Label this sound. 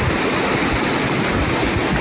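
wind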